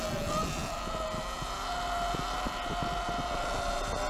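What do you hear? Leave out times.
Electric motor of a 72-volt Eride Pro SS electric dirt bike whining under way, its pitch rising and falling with the throttle. Wind rushes over the microphone, and the bike rattles and knocks over the rough trail.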